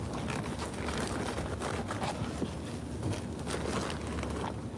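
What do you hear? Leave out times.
Plastic trash bags and paper rustling and crinkling in irregular bursts as gloved hands rummage through the rubbish.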